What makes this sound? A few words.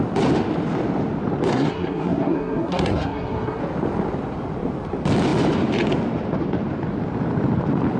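fireworks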